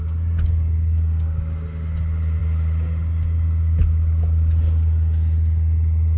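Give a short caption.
Steady low engine hum heard from inside a vehicle's cabin, with a few faint knocks and ticks scattered over it.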